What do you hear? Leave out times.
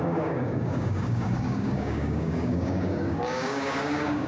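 Engines of 1950s racing sports cars running and revving, with the pitch rising several times as cars accelerate away.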